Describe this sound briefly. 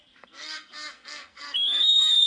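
Chickens clucking and squawking in short bursts.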